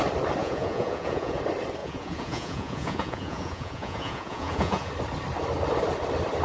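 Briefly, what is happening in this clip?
Moving passenger train heard from beside the coach: a steady rumble of the wheels on the rails, with rapid clickety-clack over rail joints and a few sharper knocks as the coach runs through the station at speed without stopping.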